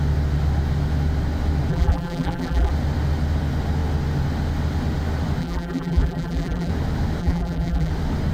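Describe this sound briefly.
Steady low rumble of engine and road noise heard from inside a moving vehicle.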